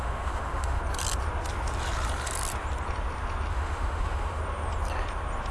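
Spinning reel (Daiwa Regal Bite & Run) being cranked to play in a hooked fish, under a steady low rumble of handling noise from the arm moving over the microphone.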